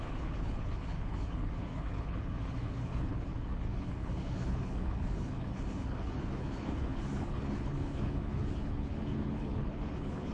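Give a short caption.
Steady low wind rumble on a bicycle-mounted action camera while riding, mixed with tyre and road noise.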